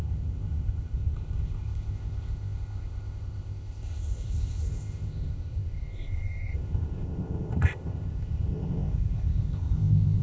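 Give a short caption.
A car driving, its engine and road rumble steady underneath, the engine note rising several times as it picks up speed.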